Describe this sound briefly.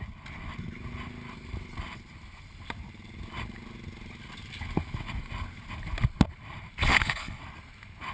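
Close rustling, bumping and knocking of the rider's gear and clothing against a helmet-mounted camera, with wind buffeting the microphone.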